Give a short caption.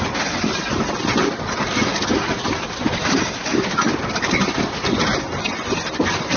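Mechanical punch presses stamping sheet-metal fan parts.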